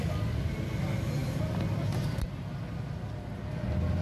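Steady low rumble of street traffic engines, with a short click about two and a half seconds in, after which a high hiss drops away.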